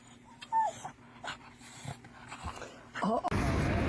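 A dog whimpering in a few short, high whines that fall in pitch, with faint clicks between them. Near the end comes a louder rising-and-falling whine or yelp, then a steady outdoor rush of noise.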